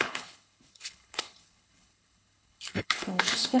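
A deck of oracle cards being shuffled by hand: a few soft clicks and snaps in the first half-second, then two brief ticks about a second and a half and three seconds in.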